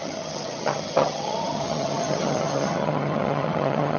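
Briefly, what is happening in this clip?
JR West 227 series electric train pulling away from a station: a faint motor whine rising in pitch under the building rumble of wheels on the rails.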